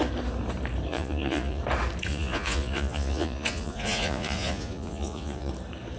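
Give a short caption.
Eating sounds: chewing a mouthful of rice and mutton curry, with wet mouth smacks and clicks, and fingers squishing rice on a metal plate. The clicks come irregularly throughout.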